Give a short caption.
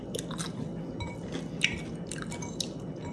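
A person chewing a mouthful of food close to the microphone, with many soft, irregular mouth clicks and wet smacks.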